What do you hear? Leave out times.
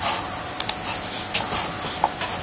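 Scattered small clicks and soft rustles at an irregular pace from a beagle and a Brittany pawing, nuzzling and shifting against each other on a cushioned couch.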